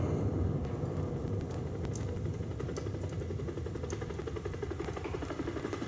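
A steady low rumble with a fine flutter, picked up by a handheld karaoke microphone held close to the mouth.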